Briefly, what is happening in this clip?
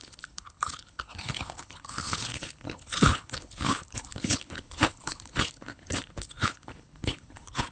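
Close-miked chewing of kohakutou crystal candy: the crisp sugar crust crackles and crunches between the teeth in many small, irregular crunches, with wet chewing of the jelly inside.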